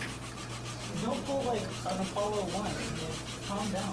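Thin wooden model-airplane parts rubbing against each other as tail pieces are worked into their slots on the frame, over faint voices and a steady low hum.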